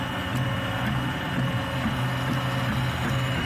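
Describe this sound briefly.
RepRap MendelMax 3D printer running a print, its stepper motors humming with a thin steady whine as they drive the print head.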